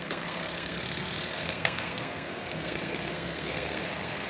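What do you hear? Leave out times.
Several riding lawn mower engines running together under load as the mowers push and ram each other, a dense steady mechanical noise with a few sharp knocks.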